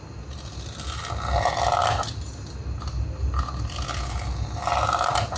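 Fluted pastry cutter wheel rolling and scraping through a thick sheet of wheat-flour dough on a wooden board, cutting strips. The louder strokes come about one and a half seconds in and again near the end.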